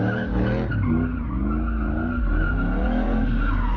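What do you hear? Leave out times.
A car doing donuts on asphalt: its tyres squeal continuously.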